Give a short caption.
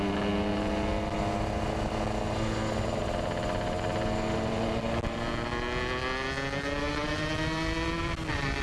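Kawasaki Ninja 150 SS two-stroke single-cylinder engine on the move.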